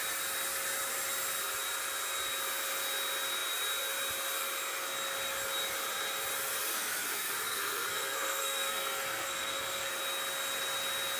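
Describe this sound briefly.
HVLP turbine paint sprayer running steadily while spraying Plasti Dip: a constant whine over a rush of air.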